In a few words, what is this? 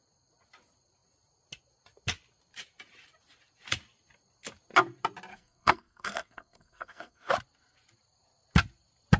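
bamboo knocking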